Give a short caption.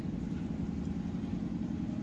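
Steady rain falling on a flooded paved surface, heard as an even, low-pitched rush.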